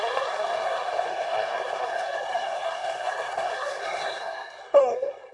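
A huge open-air rally crowd cheering and shouting, a dense steady sound of many voices together. It fades away near the end, with a sharp click about four and a half seconds in.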